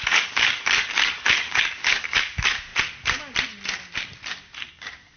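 Hands clapping in a quick, fairly even run of claps that grows weaker and stops near the end.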